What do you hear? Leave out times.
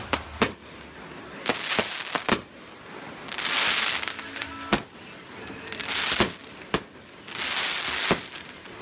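Aerial fireworks display: about nine sharp bangs of shells bursting at uneven intervals.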